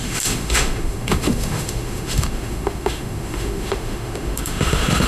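Scattered light clicks and taps, a sharp one about half a second in, growing into a quick cluster of clicks and rustling near the end.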